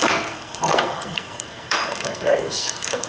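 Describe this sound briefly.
Ratchet with a 5 mm Allen bit clicking as it works the bolt that holds a BMW intake camshaft position sensor.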